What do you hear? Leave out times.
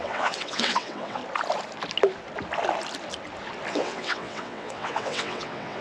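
Sea kayak paddling: paddle blades dipping and splashing, with water dripping off them in short irregular strokes over a steady wash of water.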